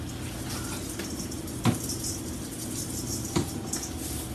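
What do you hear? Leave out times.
Kitchen work at the stove: a seasoning shaker shaken over a stainless steel pot.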